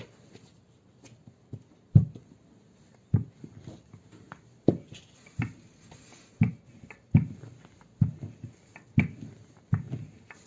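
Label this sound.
rolling pin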